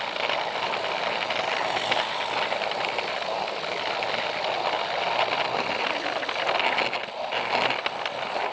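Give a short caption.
Plarail Thomas toy train running along plastic track: a steady whirr from its small electric motor and gears, with irregular clicks and rattles as the wheels cross the track joints, picked up by a camera riding on the train.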